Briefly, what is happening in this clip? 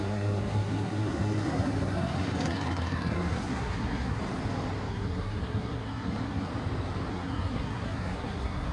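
Busy city road traffic: a steady drone of mixed engines from auto rickshaws, trucks, motorcycles and cars.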